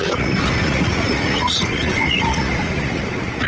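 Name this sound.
motorcycle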